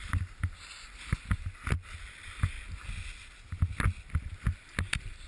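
Skis sliding and scraping over groomed snow on a downhill run, with irregular sharp clicks and knocks several times a second.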